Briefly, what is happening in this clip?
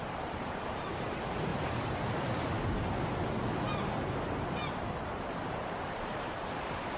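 Sea waves washing on a rocky shore, a steady rushing noise, with a few short, high bird calls.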